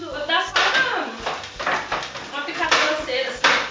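Knife chopping walnuts on a wooden cutting board: a quick, irregular series of knocks.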